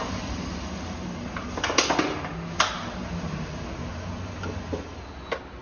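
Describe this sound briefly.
Hand spray bottle squirting water into a hot tandoor oven: several short, sharp spray bursts.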